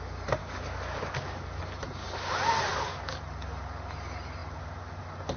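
A spiral-bound paper notepad sliding across a desktop: a brief rubbing scrape about halfway through, which is the loudest sound. A few light clicks come from a fountain pen being picked up and handled, over a steady low hum.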